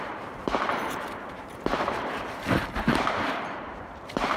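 Gunshots at a shooting range: about six sharp cracks at irregular spacing, each trailing off in a long echo.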